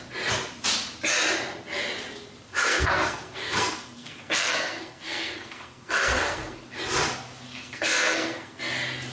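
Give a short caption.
A woman breathing hard through a set of dumbbell deadlifts.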